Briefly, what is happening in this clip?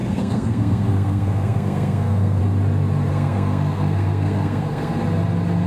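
Steady, loud rush and rumble of water cascading down the tall walls of the Expo 2020 water feature, with low sustained tones underneath.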